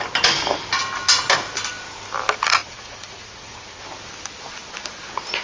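Child safety gate being opened and passed through: a handful of sharp metallic clicks and rattles from its latch and frame, some with a brief ring, all in the first three seconds.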